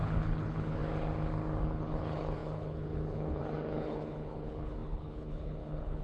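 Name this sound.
propeller aircraft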